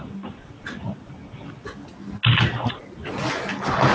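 A man clears his throat loudly once about two and a half seconds in, and a longer noisy throat-clearing starts near the end. Before that there is faint scattered clicking at a computer.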